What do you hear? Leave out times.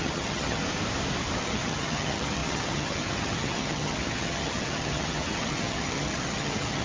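Keila-Joa waterfall: the river pouring over a wide rock ledge and churning in the rapids below, a loud, steady rushing.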